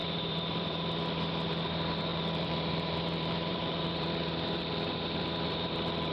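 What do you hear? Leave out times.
Cessna 150's Continental O-200 four-cylinder engine and propeller running steadily in flight, heard inside the cabin as an even, loud drone.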